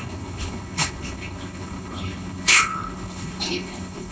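A metal ladle scrapes and knocks against a large metal wok while stirring a gravy dish. There is a small clank about a second in and a loud clank with a short metallic ring near the middle, over a steady low hum.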